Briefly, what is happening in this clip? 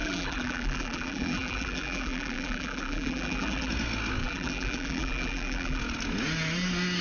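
KTM 250 enduro dirt bike engine running quietly.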